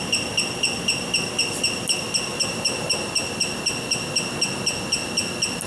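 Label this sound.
gimbal motor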